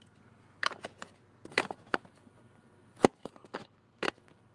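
Handling noise from a phone camera being set down and propped up on a tabletop: a string of short, sharp knocks and taps at uneven spacing, the loudest about three seconds in.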